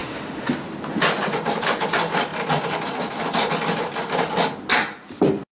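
Typing on a typewriter: quick, irregular runs of key strikes starting about half a second in, with two louder strikes near the end before the sound cuts off suddenly.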